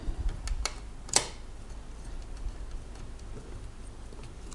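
A few light clicks and taps, the sharpest about one and a half seconds in, from a small screwdriver and screw being worked back in at the cooling fan of an opened laptop.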